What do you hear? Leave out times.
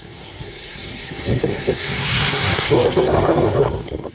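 Honda CRF230 four-stroke single-cylinder dirt bike riding past close by.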